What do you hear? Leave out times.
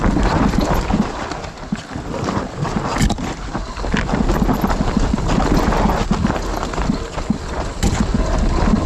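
Mountain bike riding down a rough bike-park trail: a continuous, uneven rattle of tyres over dirt and stones, with the chain and frame clattering over a low rumble.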